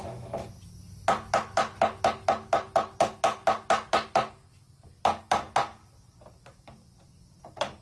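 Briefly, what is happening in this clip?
A mallet tapping plastic hydroponic tubes into their joints on the rack frame.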